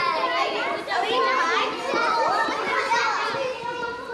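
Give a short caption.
A class of young children all calling out at once, loud, high and overlapping, as they scramble into small groups in a drama game.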